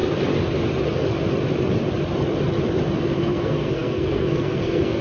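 Boat motor running steadily as the boat moves across the lake, a constant hum over wind and water noise.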